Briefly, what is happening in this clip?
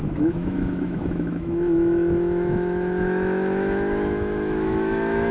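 1992 Honda CB750 Seven Fifty's carburetted inline-four on a stock exhaust with the mufflers removed, under way.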